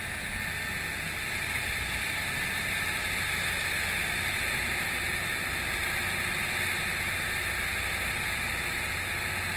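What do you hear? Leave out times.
Passenger ship under way, with water rushing along its hull and wind on the deck, over a steady low hum. The noise holds even throughout.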